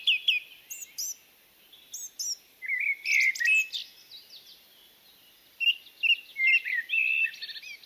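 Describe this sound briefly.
Songbirds singing in short bursts of rapid chirps and trills.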